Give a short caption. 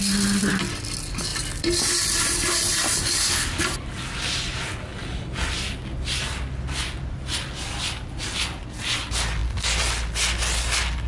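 Dry long-grain rice rustling on a woven plastic sack sheet.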